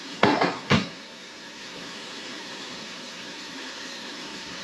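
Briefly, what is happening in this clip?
Kitchen clatter of pans and utensils: a few sharp knocks and clinks.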